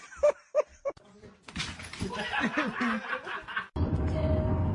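People laughing and chuckling, after a few short high-pitched squeaks about half a second in. A louder steady low sound takes over near the end.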